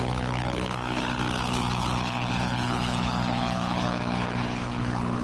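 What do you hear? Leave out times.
Race car engines at a drag strip. A steady engine drone runs first.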